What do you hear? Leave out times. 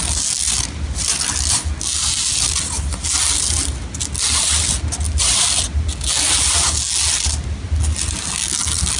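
Long natural fingernails scratching the surface of a shopping bag, in quick, irregular bursts of short scratchy strokes.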